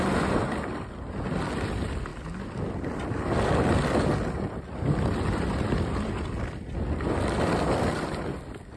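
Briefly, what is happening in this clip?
Skis sliding and carving on snow.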